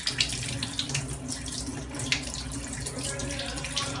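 Tap water running into a stainless steel sink as a metal laryngoscope blade is rinsed under the stream, with a few brief sharper splashes.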